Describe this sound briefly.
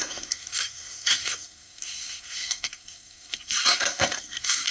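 Pages of a large hardback photo book being turned and smoothed flat by hand: a few soft paper rustles.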